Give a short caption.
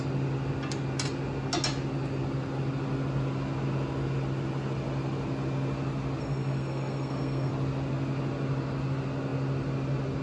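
Steady low machine hum.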